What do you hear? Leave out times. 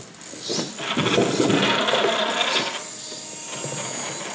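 Venom Creeper electric RC rock crawler driving in spurts over rocks, its drivetrain running with a clatter of small clicks and knocks as the tyres and chassis work against the rocks. It pauses briefly a few times.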